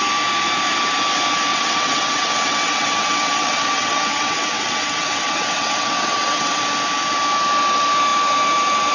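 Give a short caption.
Hair dryer running steadily, a constant rush of air with a thin high whine, drying freshly applied fabric paint so it can be worked over again.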